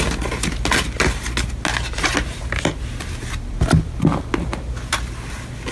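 Tarot cards being handled and laid down on a cloth-covered table: faint, scattered clicks and light rustling, roughly one snap a second.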